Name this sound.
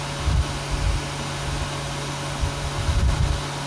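marker writing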